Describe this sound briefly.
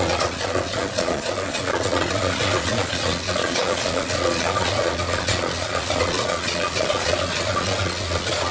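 Stainless wire whisk beating creamed butter, sugar and egg by hand in a mixing bowl.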